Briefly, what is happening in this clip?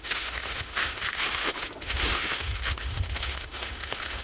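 Aluminium foil crinkling and crumpling as it is handled, folded and wrapped by hand.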